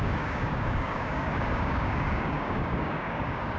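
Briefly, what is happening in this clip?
An Airbus A320's twin jet engines running steadily at taxi power, a continuous engine noise.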